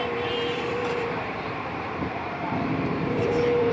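JCB tracked excavator's diesel engine running under load as the machine is worked onto a flatbed trailer, with a steady whine that holds for about the first second and comes back near the end.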